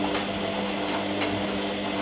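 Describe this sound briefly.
Front-loading washing machine running a wash cycle, its drum turning with a steady motor hum and light, irregular clicks.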